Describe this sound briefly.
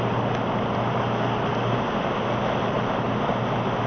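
Boat outboard motor running at a steady cruising speed, a constant low hum, with the rush of water along the hull and wind on the microphone.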